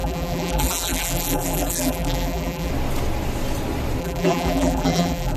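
Slotted steel spoon stirring rice in a metal pot of water, scraping against the pot for a second or so about half a second in, then a few light clinks near the end.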